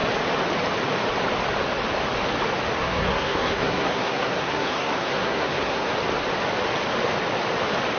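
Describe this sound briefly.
Fast, shallow river rushing over a rocky riffle: a steady, even rush of water that does not change.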